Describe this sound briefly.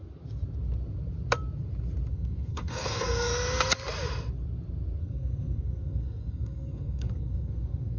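Polaroid One600 Ultra instant camera.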